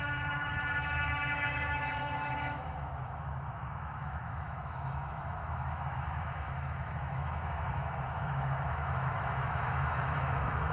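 Indian Railways locomotive horn sounding one long blast of about three seconds, followed by the steady rumble of an approaching train that slowly grows louder.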